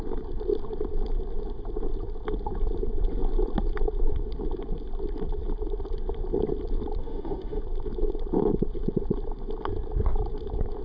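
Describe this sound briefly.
Muffled water noise picked up by a camera held underwater: a steady low gurgling swish.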